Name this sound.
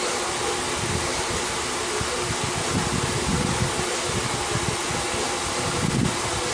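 fan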